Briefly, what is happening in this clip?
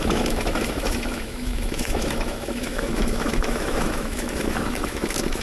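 Mountain bike riding down a dirt trail: tyres rolling over dirt and gravel with the bike rattling and clicking over bumps, under a low rumble of wind on the microphone.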